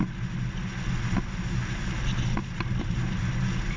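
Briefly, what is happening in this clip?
Vehicle driving on a gravel dirt road: steady low engine and tyre noise, with scattered short clicks and knocks from the rough surface.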